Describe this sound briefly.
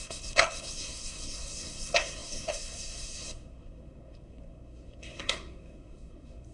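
500-grit sandpaper on a block rubbed quickly back and forth over a wooden revolver stock, a steady scratchy hiss.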